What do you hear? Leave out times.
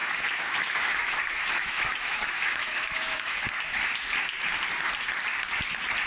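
Audience applauding, with steady, continuous clapping from many hands.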